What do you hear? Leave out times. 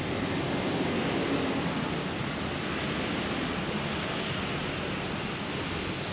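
Roadside city traffic: the steady wash of passing cars and motorbikes.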